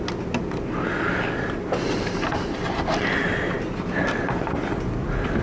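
Handling noise from reassembling a plastic vacuum-cleaner housing: scattered small clicks and taps of plastic parts and wires, the loudest about halfway through, with short stretches of rubbing and rustling.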